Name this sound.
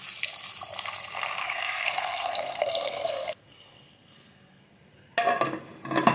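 pressure cooker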